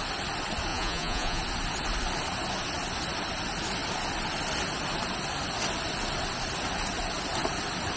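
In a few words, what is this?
running water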